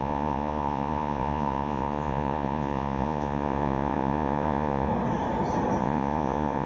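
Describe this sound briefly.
Inside an SMRT MOVIA R151 metro carriage running between stations: steady rumble of the train on the rails.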